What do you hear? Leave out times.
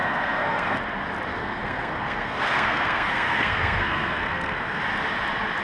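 Ice hockey play heard at rink level: a steady hiss of skates scraping the ice.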